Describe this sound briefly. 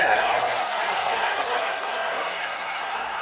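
Fight crowd shouting and talking around a boxing-style ring during a bout, with scattered thumps.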